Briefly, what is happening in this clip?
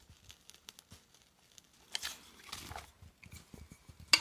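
Parts of an OE Fixie manual coffee grinder being handled and fitted together.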